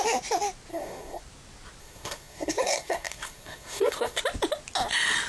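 A four-month-old baby laughing in several short, high-pitched squealy bursts, ending in a breathy exhale near the end.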